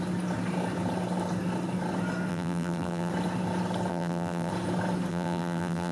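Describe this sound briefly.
Ragdoll mother cat purring steadily while her newborn kittens nurse.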